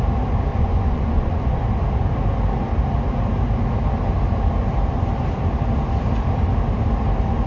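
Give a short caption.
Paint spray booth's air system running with a steady low drone and an even hum, unchanged while the painter works.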